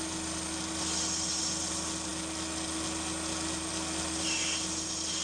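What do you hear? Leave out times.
Chinese mini lathe motor starting up and running steadily with a high whine while a parting tool cuts into spinning brass bar.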